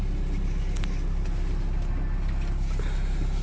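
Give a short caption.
Fiat Ducato camper van's engine idling steadily, a constant low hum.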